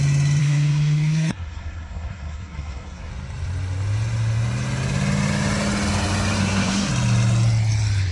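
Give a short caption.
Cars driving off.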